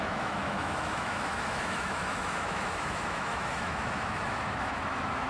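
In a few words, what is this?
jet engine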